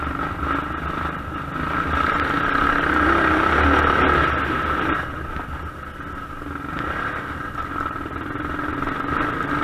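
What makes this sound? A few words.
motorcycle engine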